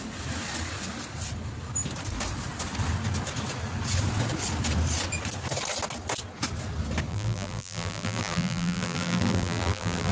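Plastic back cover of a flat-screen TV being fitted and handled, with scattered clicks and knocks, busier near the end, over a steady low rumble.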